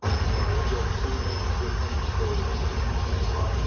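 Harsh noise from a live rig of effects pedals and a mixer cuts in abruptly about a quarter second in: a loud, dense, unbroken wall of noise with a heavy deep rumble and faint wavering tones in the middle.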